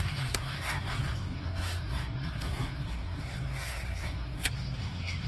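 Shop rag rubbing and wiping around the open valve-cover area of a small overhead-valve engine's cylinder head, with a few light clicks, over a steady low hum.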